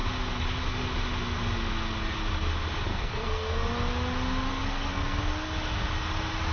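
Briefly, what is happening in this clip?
Suzuki GSX-R1000 sportbike's inline-four engine pulling hard, its pitch climbing and dropping sharply at each gear change and sagging when the throttle is eased for bends, under heavy wind rush on a helmet-mounted microphone.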